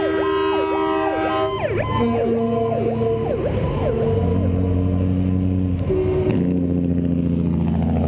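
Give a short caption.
Several fire truck sirens sounding at once as the trucks pass.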